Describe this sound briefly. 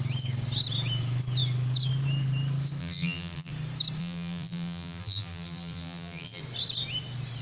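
Male Van Hasselt's sunbird (the 'kolibri ninja' of Indonesian bird-keepers) singing: a long run of short, sharp, high chirps mixed with quick twittering notes.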